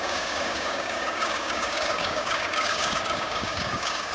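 Diesel locomotive engine running steadily as the locomotive pulls away, its drone slowly fading toward the end.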